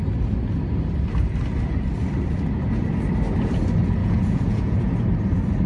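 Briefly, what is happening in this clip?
Cabin noise of an Airbus A321-231 landing: a steady low rumble of its IAE V2500 engines, airflow and wheels as it touches down and rolls out with the ground spoilers raised.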